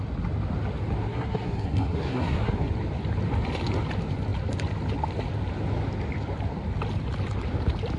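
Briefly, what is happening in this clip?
Steady wind buffeting the microphone over choppy lake water lapping around a wading angler.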